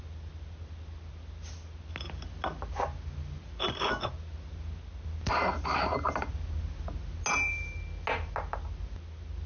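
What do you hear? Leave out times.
Ceramic teacups, saucers and teaspoons clinking, knocking and scraping on a wooden table in a run of short separate sounds.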